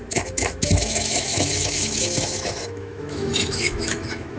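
Wooden pestle crushing and grinding dried strawberry pieces in a wooden mortar: a few crunching knocks, then steady grinding and scraping. Light taps follow near the end.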